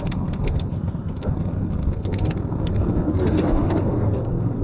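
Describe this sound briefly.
Riding noise picked up at the handlebars of a moving two-wheeler in city traffic.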